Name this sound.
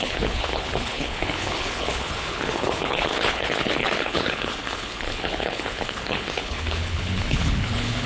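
rain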